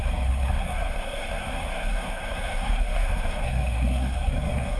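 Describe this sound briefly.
Jeep Wrangler LJ Rubicon driving on pavement, heard from under the front axle: a loud, steady rumble of tyres, road and drivetrain that wavers in level.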